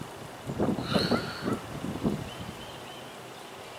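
A short, faint run of animal calls about a second in, with a fainter call shortly after.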